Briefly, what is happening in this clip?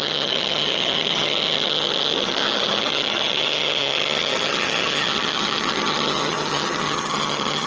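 Steady diesel-style engine drone from a remote-controlled scale Mercedes-Benz Arocs tractor truck pulling a loaded tipper trailer.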